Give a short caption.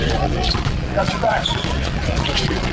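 A basketball bouncing repeatedly on an outdoor hard court during a game, in short irregular runs of dribbles, with players' voices in the distance.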